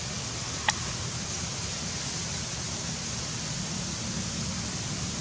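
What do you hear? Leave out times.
Steady outdoor background noise.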